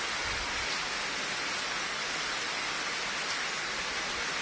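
Heavy monsoon rain pouring down steadily, a dense even hiss of downpour.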